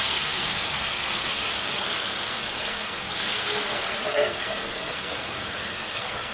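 Tomato masala frying in a metal kadai, a steady sizzling hiss that slowly dies down as the rice settles over it; a single sharp metal clink a little before four and a half seconds in.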